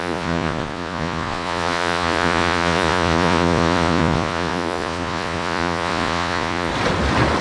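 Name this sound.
ocean waves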